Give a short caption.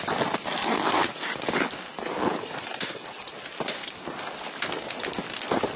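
Ice climbing on a frozen waterfall.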